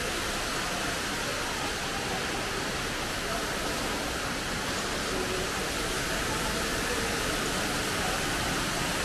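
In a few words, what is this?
waterfall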